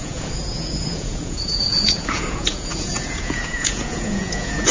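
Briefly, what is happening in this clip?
Steady high-pitched insect drone with faint chirps over it, while someone eats snails by hand. A few sharp clicks of eating.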